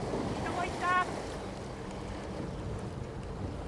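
Steady wind and sea noise on an open boat at sea, with wind buffeting the microphone. A brief high call sounds once about a second in.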